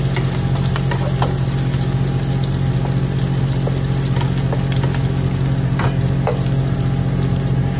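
Chopped onions sizzling and crackling in hot oil in a nonstick wok while a wooden spatula stirs them, with a few louder scraping strokes. A steady low hum runs underneath.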